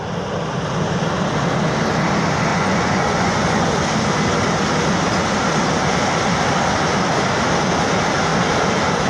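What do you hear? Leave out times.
Freight train of Eas open wagons hauled by a ZSSK Cargo class 131 twin-unit electric locomotive rolling past close by, with steady, loud wheel-on-rail noise.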